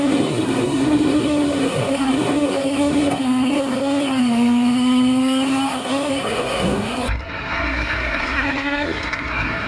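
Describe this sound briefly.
Ford Fiesta rallycross car's engine heard from inside the cockpit, its revs rising and falling as it races, with road and tyre noise.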